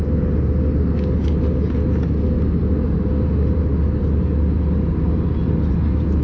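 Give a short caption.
Steady airliner cabin noise of an Airbus A320 in flight: an even drone of engines and airflow, strongest in the low range, with a few faint clicks scattered through it.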